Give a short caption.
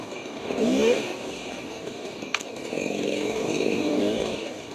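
Dirt bike engine being ridden under constantly changing throttle, its revs rising and falling in repeated surges.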